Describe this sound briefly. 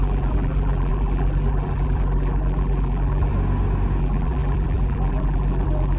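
A heavy truck engine idling steadily, a low even hum that holds without change.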